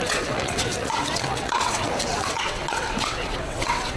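Pickleball rally: paddles striking the hollow plastic ball back and forth, a series of sharp, uneven pops, sometimes two within half a second.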